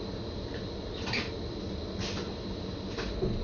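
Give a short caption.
Cab of an NS Sprinter (SGM) electric train under way.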